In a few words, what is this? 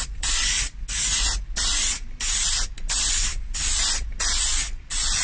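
spray can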